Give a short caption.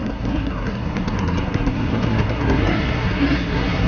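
KTM 125 SX two-stroke motocross engine heard from the rider's own bike, revving up and falling back through the gears while riding.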